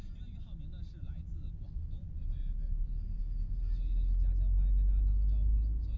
beijing, taxifahrt
beijing cityscape - taxi driving in the city is normal, because distances are far - this is one of 70.000 cabs driving around daily
project: social ambiences/ listen to the people - in & outdoor nearfield recordings